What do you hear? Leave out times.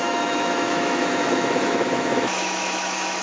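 Mi-8AMTSh helicopter turbines and rotors running at full power.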